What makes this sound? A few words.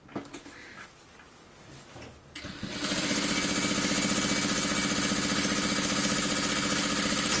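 sewing machine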